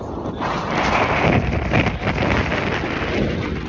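Strong hurricane wind gusting across the phone's microphone: a loud rushing buffet that rises sharply about half a second in and eases near the end.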